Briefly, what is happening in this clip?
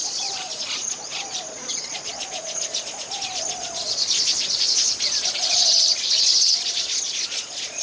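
Baya weavers calling.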